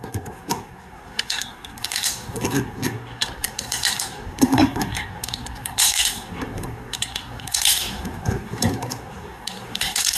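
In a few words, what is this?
pistol magazine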